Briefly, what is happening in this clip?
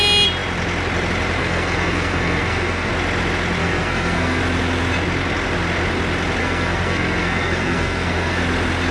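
Bobcat S530 skid steer's diesel engine running steadily as the machine is driven.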